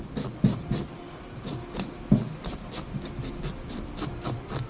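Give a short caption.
Kitchen knife scraping the small scales off a whole scorpionfish on a plastic cutting board, a fast run of short rasping strokes.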